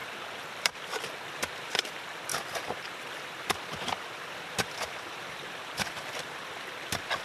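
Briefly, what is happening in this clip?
Shovel digging into rocky, sandy ground: irregular scrapes and knocks of the blade against stones, and dug material tipped into a plastic bucket.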